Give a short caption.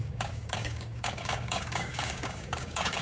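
Rapid clicking and knocking as a submersible well pump's black plastic drop pipe is wiggled up and down in the well casing, working the stuck pump past the bottom of the casing.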